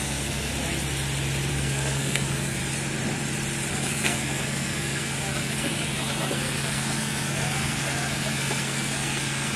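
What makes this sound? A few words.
engine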